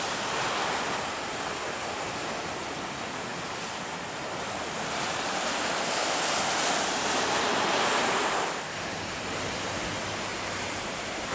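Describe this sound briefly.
Rough sea surf breaking and churning in a harbour entrance, with wind buffeting the microphone.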